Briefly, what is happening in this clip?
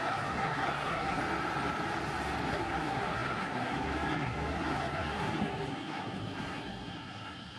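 Thaco Forland dump truck's diesel engine running steadily.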